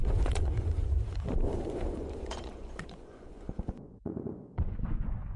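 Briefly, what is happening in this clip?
War-film battle sound.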